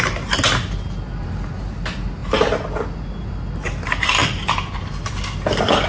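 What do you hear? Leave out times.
Irregular knocks, taps and rustles of cardboard boxes, paper packaging and small plant pots being handled and set down on a table-top.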